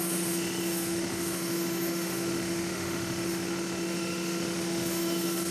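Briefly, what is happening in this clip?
Mini stone CNC router's spindle running with a steady, even hum.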